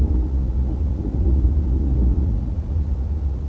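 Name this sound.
car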